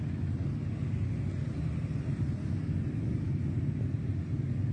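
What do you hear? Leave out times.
Aprilia RSV4 RF's V4 engine running steadily under way, mixed with steady wind rush on the microphone.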